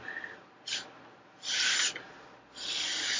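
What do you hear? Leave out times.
Short puffs of breath blown through a drinking straw cut in half, pushing wet watercolor paint across paper: about four faint, breathy hisses.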